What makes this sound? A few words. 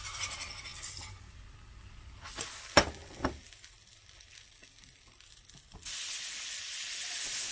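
frying pan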